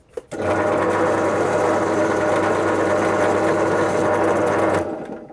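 Bench pillar drill switched on, its motor running steadily with a wire brush wheel spinning in the chuck. About four and a half seconds in it is switched off and the sound dies away.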